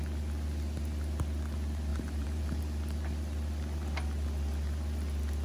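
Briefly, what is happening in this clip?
Mini excavator's diesel engine running steadily under load as the machine crawls up a steep dirt slope, a constant low drone with a few faint ticks.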